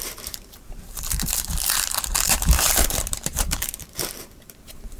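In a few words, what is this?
packaging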